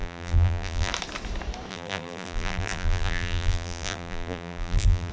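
Plastic snack bag and small foil packet crinkling and crackling as they are handled, with scattered sharp crackles over a low rumbling.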